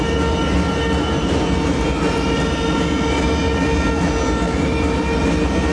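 Continuous loud arena crowd noise at a basketball game, with several long steady tones held over it from the stands.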